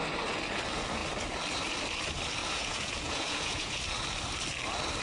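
Mountain bike tyres rolling steadily over a gravelly dirt trail, a continuous rushing noise mixed with wind on the microphone, with a few small ticks and rattles.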